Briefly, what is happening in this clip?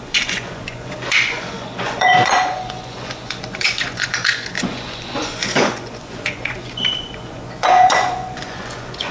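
Raw eggs cracked one after another against a glass mixing bowl.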